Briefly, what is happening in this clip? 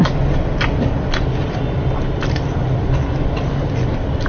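Close-up chewing of a mouthful of rice and crispy fried chicken skin, a scatter of small crunches and wet mouth clicks.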